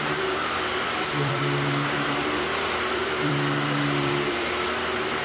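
A 1995 Dirt Devil MVP 12-amp upright vacuum cleaner running on carpet: a steady motor whine and airflow rush, with a low hum that comes and goes every second or so as it is pushed back and forth.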